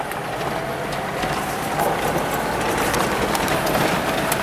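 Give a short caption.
Mitsubishi Montero 4x4 driving slowly over a gravel track, heard from inside the cabin: a steady engine hum under tyre noise from the loose stones, with scattered small knocks and rattles.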